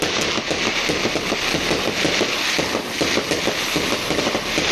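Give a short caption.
Weco Yin & Yang fountain firework burning: a continuous spray of sparks with dense, rapid crackling over a steady hiss.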